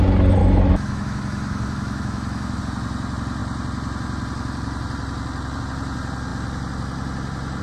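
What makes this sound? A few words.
helicopter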